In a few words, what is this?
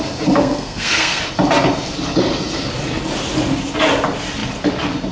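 handling noise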